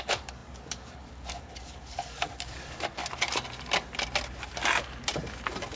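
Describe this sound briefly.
Gloved hands working a greased rubber CV boot along a driveshaft.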